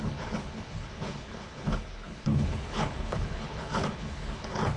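Manual hand drill boring into a wooden door: light ticks and scrapes about two a second as the bit is turned into the wood, with one louder knock about two and a half seconds in.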